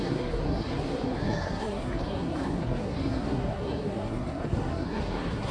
Saint-Vincent de Paul, Paris, France - customers, waitress and birds in a station